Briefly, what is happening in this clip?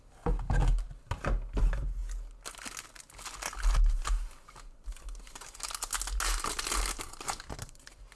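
Plastic wrapping of a trading card box and its packs crinkling and tearing as they are opened, with a few sharp knocks from handling.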